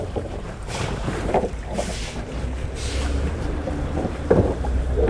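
A large plastic tub being tipped onto its side and shifted on concrete: scrapes and knocks of the plastic, loudest near the end, over a low steady rumble.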